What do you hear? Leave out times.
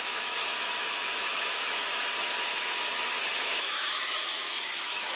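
Sylph Turbo hair dryer running steadily: a loud rush of blown air with a faint steady whine from its motor.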